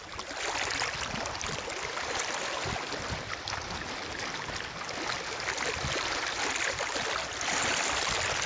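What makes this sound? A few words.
waves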